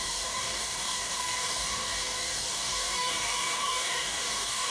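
Sky Viper M550 nano quadcopter's tiny motors and propellers whining steadily in flight, the pitch wavering slightly as it hovers and moves.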